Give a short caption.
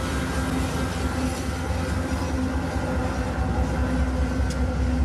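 Coal train rolling past: a steady rumble of steel wheels on the rails.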